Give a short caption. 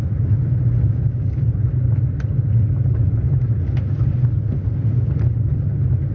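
Car driving: a steady low rumble of engine and tyre noise, with a few scattered knocks and rattles from the rough, potholed dirt road.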